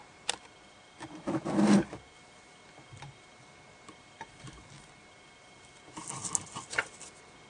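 Sporadic small clicks and rustles of hands and tools working a fly in a fly-tying vise, with a short muffled burst about one and a half seconds in and a cluster of clicks near the end.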